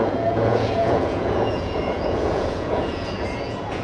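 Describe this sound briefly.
Light rail tram running on its tracks, heard from inside the driver's cab.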